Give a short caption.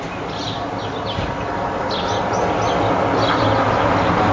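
Small birds chirping throughout.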